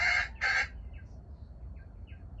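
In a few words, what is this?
junglefowl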